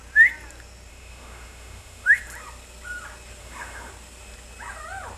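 Newborn puppies squealing and whimpering: two sharp rising squeals about half a second and two seconds in, then a few softer, wavering whines.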